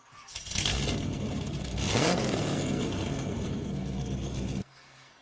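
An engine starting and revving, with a short rise in pitch partway through, then cutting off abruptly about four and a half seconds in.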